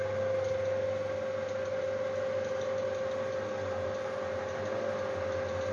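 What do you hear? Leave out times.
Strong Simplex 35 mm film projector running with its lamphouse: a steady mechanical drone with a constant whine over it.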